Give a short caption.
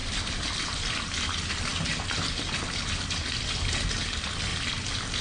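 Water running from a tap into a washbasin in a steady stream.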